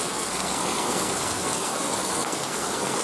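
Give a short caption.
Rain falling steadily, an even hiss of rain on the ground and surfaces.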